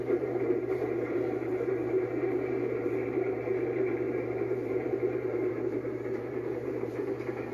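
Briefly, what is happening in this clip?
Steady rumbling noise of a train running at speed on an old film's soundtrack, with a constant low hum under it.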